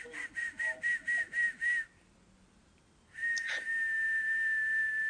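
A high, pure whistled tone: about eight short pulses, roughly four a second, then after a pause of about a second a long steady note held to the end.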